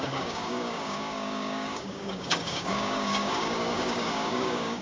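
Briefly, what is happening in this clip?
Volvo 940 rear-wheel-drive rally car's engine heard from inside the cabin, driven hard: the revs climb and drop back again and again as the sequential gearbox is shifted. Sharp knocks come through now and then.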